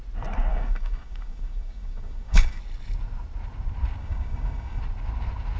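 Compound bowfishing bow fired: a single sharp, loud snap of the string and cams on release, over low wind rumble on the microphone. A brief rustle comes shortly before the shot.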